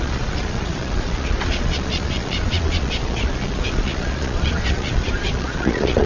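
A fast run of short bird chirps, about five a second, over a steady low rumble. A lower, harsher call comes near the end.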